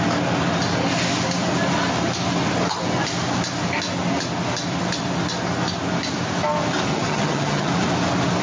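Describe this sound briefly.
Steel ladle stirring and scraping in a wok of frying chicken gravy, with frequent irregular metallic clicks and knocks against the pan, over a steady low hum.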